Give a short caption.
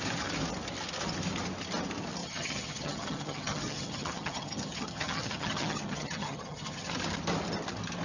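Twin-shaft industrial shredder chewing through a seat frame and a bicycle: continuous crunching, cracking and snapping of metal and plastic between the cutter discs, over a steady low hum from the machine's drive.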